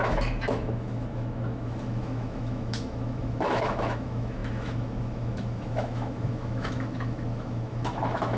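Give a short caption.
Coloring supplies being handled.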